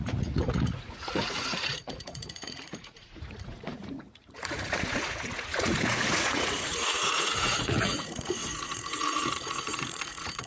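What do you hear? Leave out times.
Shimano Biomaster 10000SW spinning reel clicking as it winds a hooked shark in on a heavy rod.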